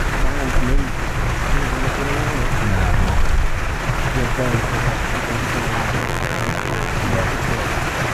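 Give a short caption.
Wind blowing across the microphone outdoors: a steady rushing noise with an uneven low rumble from gusts hitting the mic.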